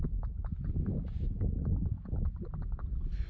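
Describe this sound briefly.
Wind buffeting a helmet-mounted action camera's microphone in uneven gusts, with a climber's heavy breathing heard as short breaths several times.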